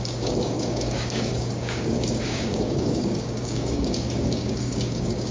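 Steady rain falling, a dense patter of small drops on surfaces, with a low steady hum underneath.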